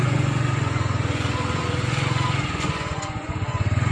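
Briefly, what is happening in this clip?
Motor scooter engine running steadily while riding.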